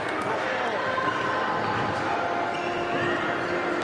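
Futsal ball being kicked and hitting the wooden floor of an indoor sports hall, with sharp knocks scattered through, over steady calling and shouting from players and onlookers.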